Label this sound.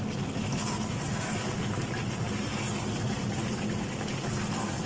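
frying food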